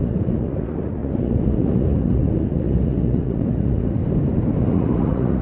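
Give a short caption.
Steady, loud wind buffeting on a GoPro Hero 2 helmet camera's microphone while riding a road bike.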